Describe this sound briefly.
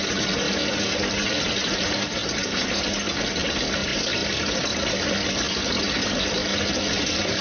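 Aquarium water falling in from the filter return and splashing into the tank: a steady trickling and bubbling that runs on without a break.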